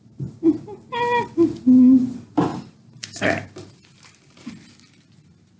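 A woman laughing softly and making short hummed vocal sounds, with a sharp tap about two and a half seconds in.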